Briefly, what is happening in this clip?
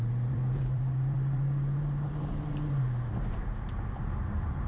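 2019 Dodge Charger 392 Daytona's 6.4-litre HEMI V8 with a loud exhaust, heard from inside the car under acceleration.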